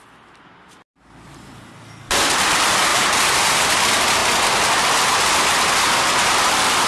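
A long string of red firecrackers going off as one dense, unbroken crackle of rapid bangs, very loud, starting suddenly about two seconds in.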